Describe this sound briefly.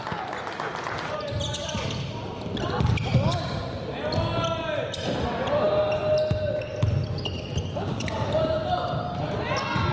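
Live sound of an indoor basketball game: a basketball bouncing on the hardwood floor, with players' and spectators' shouts and chatter echoing in a large gym.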